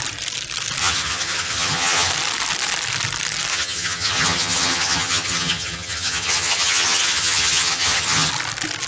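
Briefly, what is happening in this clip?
Thin plastic bags being crumpled and scrunched without a break.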